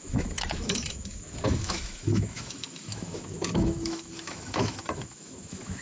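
Scattered knocks and clunks of gear and feet against the aluminium hull of a small boat as a man shifts on his seat and rummages among tackle boxes.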